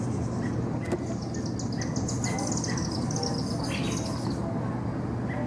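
A small songbird singing a long, high, rapid trill that slowly slides downward in pitch, over a short lower note repeated about twice a second.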